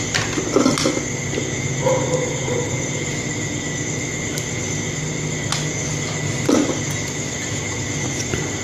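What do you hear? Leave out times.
Handling noise while soldering a circuit board with a soldering gun: a few sharp clicks and knocks.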